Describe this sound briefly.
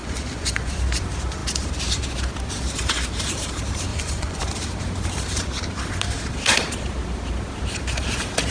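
Sheet of origami paper being folded and creased by hand.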